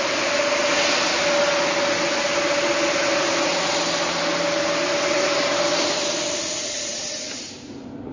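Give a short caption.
Single-disc rotary scrubbing machine running, its brush scrubbing a foam-covered rug: a steady motor whine over a wet, hissing scrub.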